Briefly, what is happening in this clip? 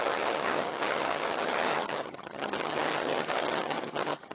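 Strong Hurricane Sandy storm wind buffeting the microphone.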